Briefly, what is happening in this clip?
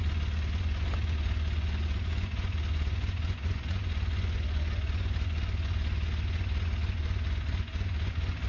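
Off-road vehicle engines running close up as a loud, steady low drone.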